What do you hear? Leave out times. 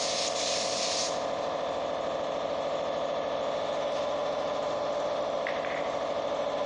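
Paint spray gun hissing as it sprays lacquer onto a speaker box.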